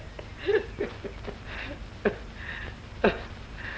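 A few short vocal sounds from a person, each dropping sharply in pitch, with breathy sounds between them, over the steady hiss and hum of an old film soundtrack.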